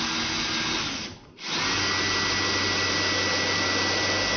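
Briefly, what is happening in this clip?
Cordless drill boring through a mahogany spacer block into a wooden boat rail.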